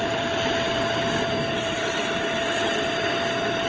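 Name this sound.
vacuum cleaner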